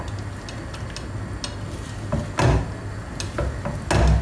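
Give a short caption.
A spatula stirring eggs and zucchini in a frying pan: scattered light clicks.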